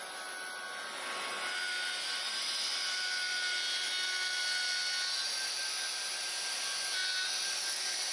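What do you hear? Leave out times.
Electric plunge router running continuously, its spiral bit cutting a groove into a wooden board. A steady motor whine over the hiss of the cut, the pitch shifting slightly at times as the bit takes load.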